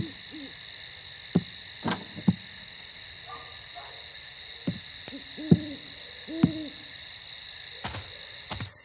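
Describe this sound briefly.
Night ambience: a steady, high chorus of insects.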